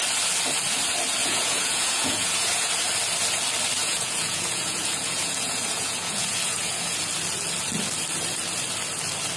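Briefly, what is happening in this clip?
Chopped shallots, ginger-garlic paste and tomato sizzling in hot oil in a non-stick kadai, stirred with a wooden spatula.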